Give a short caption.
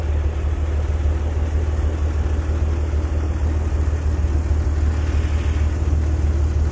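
Vehicle engine idling steadily: a low, even hum that holds at one pitch, with no revving.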